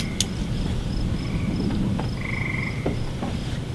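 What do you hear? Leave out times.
Night chorus of frogs and insects.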